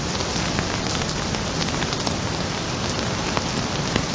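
Steady rain falling, a dense hiss with scattered sharper ticks of individual drops.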